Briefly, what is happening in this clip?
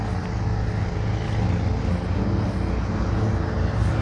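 Road traffic.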